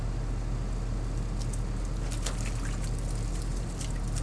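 Steady low engine drone of a directional drilling rig running through the pipe pull, with drilling fluid trickling and dribbling in the pit and a few small ticks of splashes.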